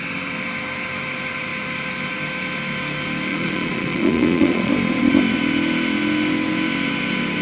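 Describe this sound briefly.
Small handheld hair dryer running: a steady, high-pitched motor whine over rushing air.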